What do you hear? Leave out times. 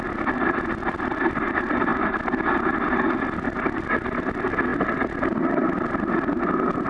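Dog sled running over a snow trail: a steady rushing scrape of the runners on snow, with wind buffeting the camera housing.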